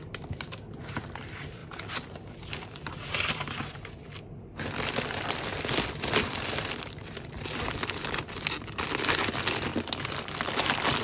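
Packaging crinkling and rustling as items are unwrapped and handled, growing louder about four and a half seconds in.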